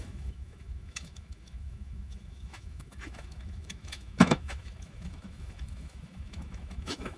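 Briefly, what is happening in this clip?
Light metallic clicks and clinks of ring terminals, wire leads and small hardware being handled and fitted onto the stud-mount diodes of a battery charger's rectifier.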